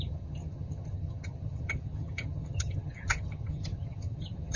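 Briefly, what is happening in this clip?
A cat eating wet chicken pâté from a plate: a run of small wet clicks and smacks of chewing.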